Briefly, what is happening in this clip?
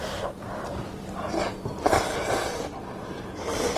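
Two people slurping and chewing jjapagetti black-bean instant noodles: loud, irregular slurps come thick and fast.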